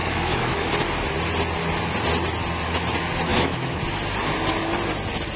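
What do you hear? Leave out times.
Monster truck engine running loudly and steadily, a deep drone under a dense rush of noise.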